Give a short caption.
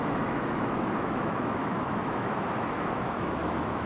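Steady road-traffic noise echoing through a concrete underpass.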